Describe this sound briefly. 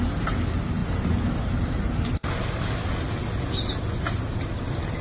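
Garden sprinkler spray hissing steadily, with short high bird chirps scattered through.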